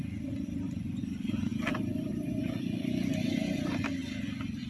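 Car running along a lane, heard from inside the cabin: a steady low engine and road rumble with a faint steady hum above it, and a couple of light knocks, once about one and a half seconds in and again past the middle.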